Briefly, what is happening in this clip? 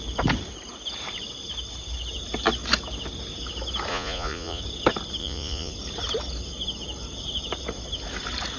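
Night insects chirping steadily in a high pulsing drone, with scattered splashes and knocks from a fish trap being lifted from ditch water and the catch handled in a plastic bucket.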